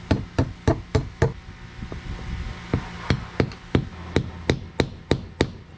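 Hammer blows driving sealant-coated galvanized carriage bolts home through a wooden hull plank and butt block. There are two runs of quick, even strikes, about three to four a second, with a short pause between.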